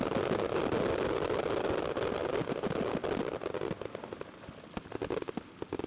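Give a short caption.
Fireworks display heard close up: a dense, unbroken barrage of shell bursts and crackling.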